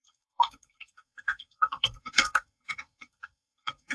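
Plastic spoon clinking and tapping against a glass bowl while stirring liquid slime glue: a quick, irregular run of light clicks, busiest in the middle.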